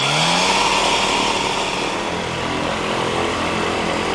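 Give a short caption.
Microlight trike engine running at low power, its pitch rising and falling several times as the throttle is opened and closed.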